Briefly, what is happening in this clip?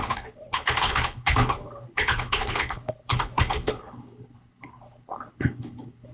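Typing on a computer keyboard.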